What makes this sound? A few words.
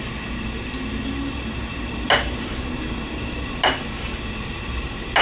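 click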